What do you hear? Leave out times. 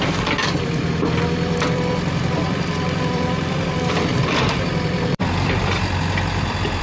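JCB 3DX Plus backhoe loader's diesel engine running steadily under load, with a hydraulic whine rising now and then as the backhoe arm works. Bricks and rubble knock and clatter about a dozen times as the bucket pushes down and rakes through an old brick wall.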